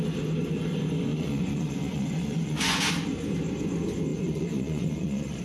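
Home-built waste-oil burner running with its electric air blower: a steady low rumble of the forced-draught flame and fan. A brief hiss comes about two and a half seconds in.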